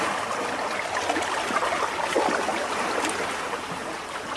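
Steady rushing of running water with small splashy crackles, like a stream or fountain.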